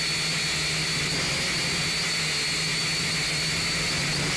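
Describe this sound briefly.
Syma X5C quadcopter's small brushed motors and propellers whining steadily in flight, heard loud and close from the drone's onboard camera.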